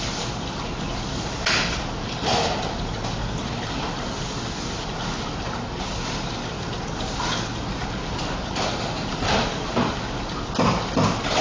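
Steady background hiss with scattered short knocks and clatters: two about one and a half seconds in, and a quick run of four or five near the end.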